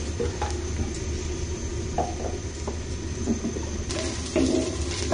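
Sliced onions frying in hot oil in a clay handi, a faint sizzle with a spatula stirring through them. The sizzle grows brighter about three and a half seconds in.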